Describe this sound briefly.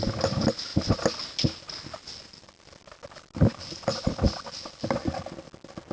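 Footsteps crunching across a hard floor strewn with grit and debris.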